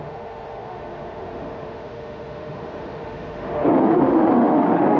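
Wind of a desert sandstorm: a low rushing noise that suddenly rises about four seconds in to a loud, steady roar.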